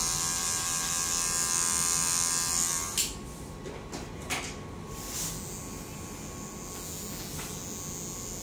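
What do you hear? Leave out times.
Electric hair clippers running with a steady buzz.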